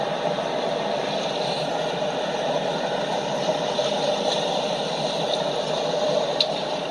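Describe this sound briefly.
Steady rushing of the fast Niagara River current running past the pier, an even, unbroken noise.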